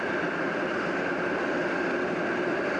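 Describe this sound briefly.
A steady, even engine drone as cars drive slowly across a hovercraft's enclosed car deck.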